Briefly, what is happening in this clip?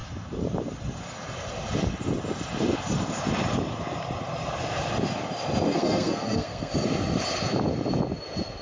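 Airliner engines running at the airport.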